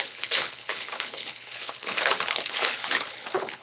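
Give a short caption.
Plastic bubble wrap crinkling and rustling as it is handled and pulled off a graphics card's packaging, a dense run of small crackles.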